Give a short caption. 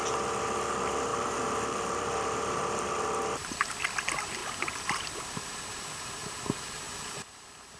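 Outboard motor of a small boat running steadily under way.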